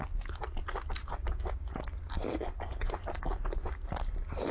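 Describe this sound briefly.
Close-miked eating: wet chewing and crunching with many mouth clicks, broken by several short slurps as food is sucked from the chopsticks out of a bowl of soup.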